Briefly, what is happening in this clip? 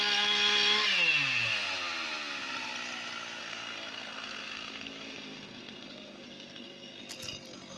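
Petrol chainsaw cutting into a pine log.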